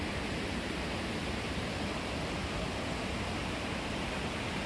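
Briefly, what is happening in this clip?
Rushing water of a rain-swollen mountain river and waterfall in flood: a steady, unbroken roar of water.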